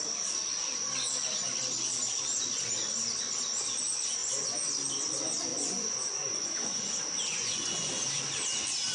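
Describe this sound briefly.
Outdoor nature ambience of birds and insects.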